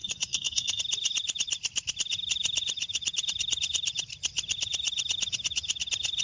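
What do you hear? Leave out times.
Katydid (walang kecek) singing.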